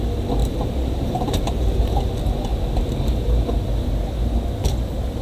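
A laptop motherboard being set into its plastic bottom case and fitted by hand: scattered light clicks and knocks of circuit board against plastic, the sharpest near the end, over a steady low rumble.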